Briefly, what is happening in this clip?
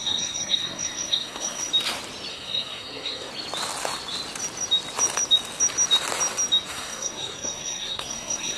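Chorus of several small songbirds chirping and singing, with quick repeated high notes overlapping throughout.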